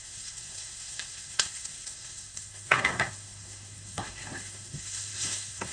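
Sliced red onions sizzling as they caramelise in a small frying pan, stirred with a spatula that knocks and scrapes against the pan several times, loudest about three seconds in.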